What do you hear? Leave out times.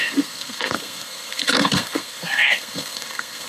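A hard equipment case being opened and a drone LiDAR sensor lifted out of it.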